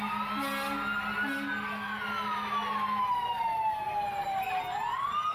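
Fire engine siren wailing, its pitch rising over about two seconds, falling slowly for about three, then rising again near the end. A steady low drone runs under it for the first half.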